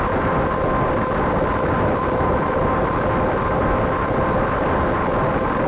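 Electric motor and propeller of a Finwing Traveler RC plane running at steady cruise, heard from a camera on board: a constant droning tone over a loud rush of air.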